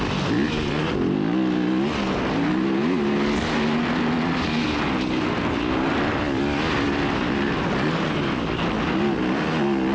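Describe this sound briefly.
A 2020 Yamaha YZ250FX dirt bike's 250 cc four-stroke single-cylinder engine under riding load, revving up and falling back over and over as the rider works the throttle.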